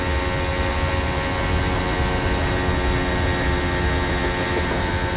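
Formula 1 car's 1.6-litre turbocharged V6 hybrid engine heard onboard, held flat out at high, steady revs with no gear changes, as the car runs in top gear down the straight and through 130R.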